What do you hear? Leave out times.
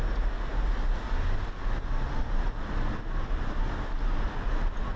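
Loud, steady low rumbling noise with no speech, its loudness flickering quickly.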